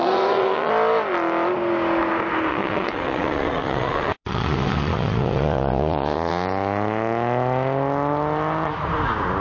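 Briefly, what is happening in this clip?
Car engines accelerating hard one after another, each revving up with a rising pitch through the gears.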